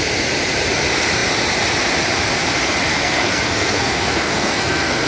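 Steady rush of a fast river running over rocks, with white water.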